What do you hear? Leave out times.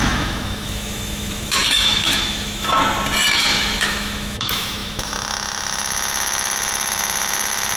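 TIG welding arc under a closed nozzle.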